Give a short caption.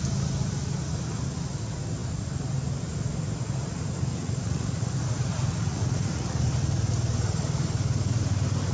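Steady low rumble with a thin, high, steady tone above it.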